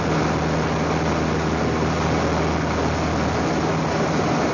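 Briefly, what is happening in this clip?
Single-engine light aircraft's piston engine and propeller running steadily at takeoff power through the ground roll and lift-off.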